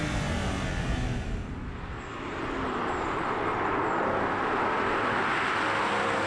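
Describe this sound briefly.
BMW E46 M3's S54 straight-six heard from inside the cabin through an Eventuri carbon intake, with a throaty, raw induction note. It cruises.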